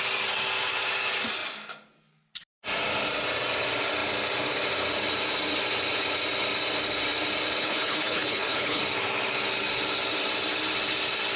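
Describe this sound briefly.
Milling machine running steadily with a drill chuck, drilling a steel shaft.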